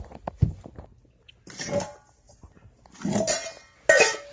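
Rustling and shuffling of blankets being moved about on the floor, in several short bursts, with a sharp knock about half a second in.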